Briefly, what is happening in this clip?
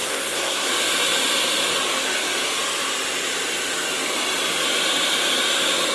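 Black Eagle professional hair dryer.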